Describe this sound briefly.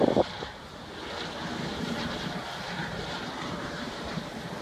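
Eurocopter EC155 helicopter flying by over open water, its rotor and turbine sound blended with the steady drone of a ferry's engine and wind on the microphone.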